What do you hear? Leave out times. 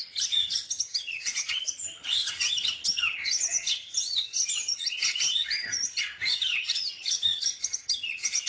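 Chestnut-capped thrush (anis kembang) singing non-stop: a fast, varied stream of chirps, trills and whistled phrases with almost no pauses.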